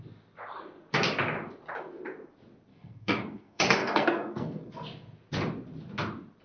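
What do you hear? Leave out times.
Table football in play: irregular sharp knocks and slams as the ball is struck by the player figures and bangs against the table, and the rods hit their stops. The knocks come in quick bursts with brief pauses between rallies.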